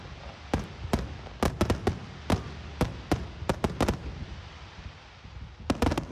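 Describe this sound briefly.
Aerial fireworks shells bursting in rapid volleys of booms and crackles.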